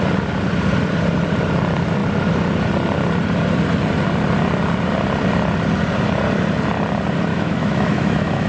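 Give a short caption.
Douglas DC-3's two radial piston engines running at low power as the airliner taxis and turns.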